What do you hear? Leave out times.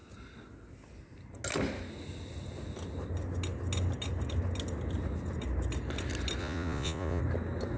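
Small metallic clicks and clinks of hands and tools working at a diesel engine's injectors and their wiring connectors.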